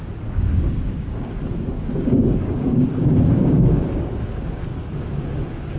Thunder - near and distant rumblings